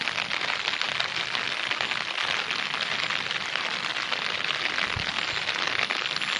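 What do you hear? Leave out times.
Steady rain falling on wet ground, an even hiss with a fine patter of drops.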